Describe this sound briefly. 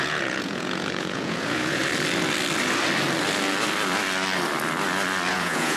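Motocross dirt-bike engines revving hard as bikes ride around the track.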